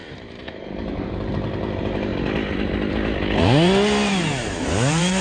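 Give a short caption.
Stihl chainsaw idling and being revved up and let back down again and again.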